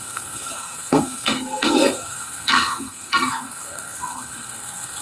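Metal spatula scraping and stirring green beans and carrots in an aluminium wok, over a steady low sizzle of the vegetables frying in their liquid. About five sharp scrapes come in the middle, each under a second apart.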